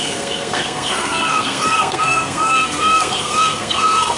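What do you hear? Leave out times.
Outdoor ambience with a bird calling in the background.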